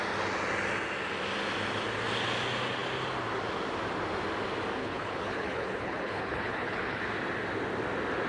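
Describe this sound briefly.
Steady jet engine noise from an ANA Boeing 767-300 taxiing onto the runway, an even rumble and hiss that neither swells nor fades.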